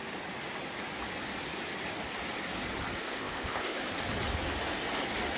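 Shallow rocky river rushing and splashing over stones, a steady hiss of flowing water that grows a little louder and deeper from about halfway through.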